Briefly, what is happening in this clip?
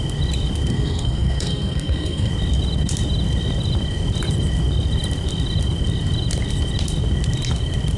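Campfire crackling with scattered sharp pops over a low rumble, with crickets chirping steadily in a pulsing trill throughout.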